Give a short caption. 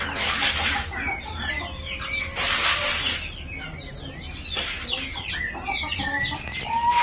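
Chickens clucking in short scattered calls.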